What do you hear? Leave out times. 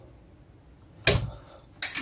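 Sharp clicks and knocks of bonsai pruning on a small elm: steel concave cutters and shears clicking and snipping twigs, and the ceramic pot knocking as it is turned and set back on its stand. A handful of separate strikes, with faint rustling between them.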